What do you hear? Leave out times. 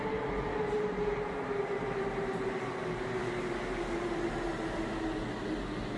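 Santiago Metro Line 1 rubber-tyred train slowing into the station: a steady rumble with a motor whine that falls slowly in pitch.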